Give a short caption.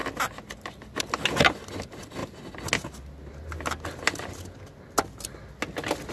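Irregular clicks and rattles of hands working the plastic electrical plug off an Audi A4 1.8's coolant temperature sensor, with a few louder clacks scattered through and a couple of brief low rumbles.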